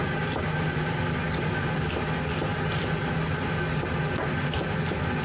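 Kitchen knife slicing garlic cloves on a plastic cutting board: irregular light taps and clicks of the blade against the board, with sharper knocks just under half a second in and about four and a half seconds in. A steady low hum runs underneath.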